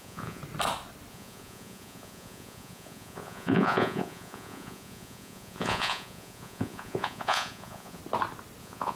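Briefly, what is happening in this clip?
Clear plastic GoPro Hero2/Hero3 waterproof housings handled and their latches worked by hand: about a dozen sharp plastic clicks and snaps at irregular intervals, some with a duller knock.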